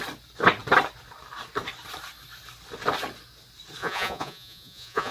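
Stiff paper recipe cards being shuffled and flipped through by hand: a string of short, irregular rustles and flicks.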